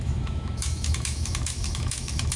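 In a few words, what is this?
clicks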